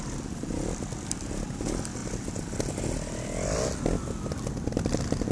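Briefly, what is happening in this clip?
Trials motorcycle engines running and blipping at low revs as the riders move off together, picked up by a camera mounted on one of the bikes.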